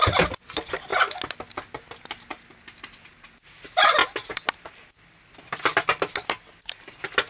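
A boy's wordless shrieks and squawk-like yelps in hyperactive outbursts, one about four seconds in and another near the end. Between them come a run of sharp clicks and knocks from his frantic movement.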